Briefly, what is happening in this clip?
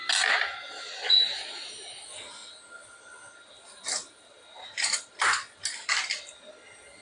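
Handling noise at a repair bench.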